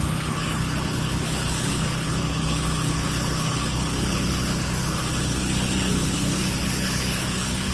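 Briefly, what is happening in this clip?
Pressure washer engine running steadily, with the hiss of the water spray over it.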